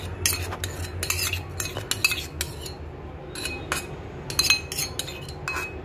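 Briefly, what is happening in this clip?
A spoon clinking and scraping against a stainless steel bowl as dressing is scraped out and drizzled over a salad: many quick, irregular metallic clinks, with a low hum underneath.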